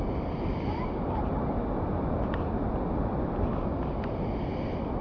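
Muddy floodwater pouring over a low weir and churning through a pool, a loud, steady rush of water.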